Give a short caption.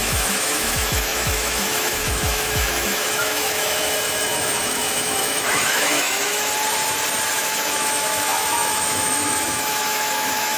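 Electric drill boring a hole through ceramic wall tile, its bit cooled with water: a steady motor whine over grinding noise.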